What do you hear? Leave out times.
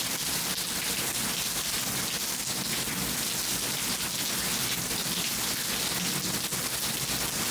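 Rain falling steadily, with many individual raindrop hits.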